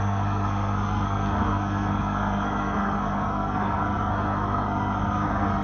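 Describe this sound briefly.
Steady low hum of an aquarium water pump, picked up through the water by a camera inside the tank, with two short breaks.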